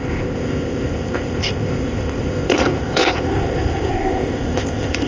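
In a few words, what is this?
metal tools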